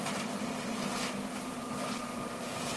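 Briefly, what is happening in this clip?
A trommel screen plant and hydraulic excavators running together: a steady diesel engine drone with a constant low hum, and scattered clatter of rock and dirt cuttings tumbling and dropping.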